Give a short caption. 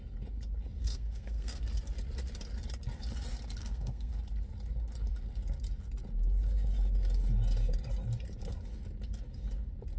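A man chewing a burger, with its paper wrapper crinkling and rustling in irregular small clicks and scrapes. Bouts of low rumble come and go.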